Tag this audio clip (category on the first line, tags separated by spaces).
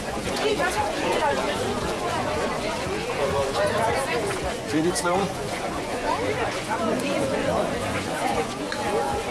Soundscapes > Urban
Tascam-DR-40X spanish chatter voices street field-recording market people